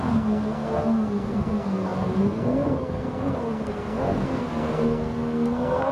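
Yamaha 50 jet outboard on an inflatable boat running hard through whitewater rapids, its revs swinging up and down several times, over the steady rush of the rapid.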